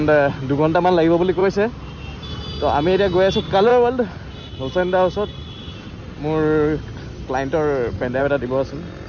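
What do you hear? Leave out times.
Mostly speech: a voice talking in several stretches, over the steady noise of street traffic.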